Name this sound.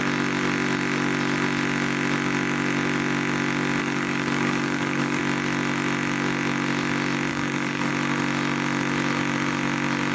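air compressor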